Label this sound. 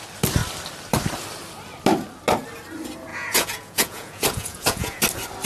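spade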